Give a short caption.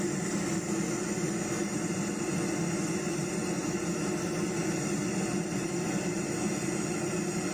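Large stacked SPL Audio speaker system sounding a loud, steady, unchanging drone-like noise with no beat.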